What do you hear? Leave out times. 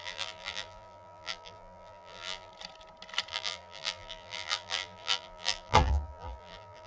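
Stickerless Valk 3 speedcube being turned fast by hand during a layer-by-layer solve: quick runs of plastic clicking and clacking with short pauses between them.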